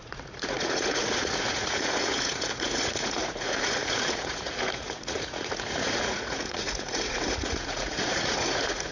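Continuous rustling and crackling handling noise, starting about half a second in.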